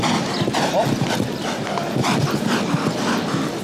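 Show-jumping horse cantering on grass turf, its hoofbeats and strides coming in a steady rhythm of about two a second.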